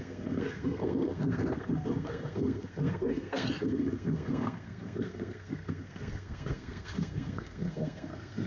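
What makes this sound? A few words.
lion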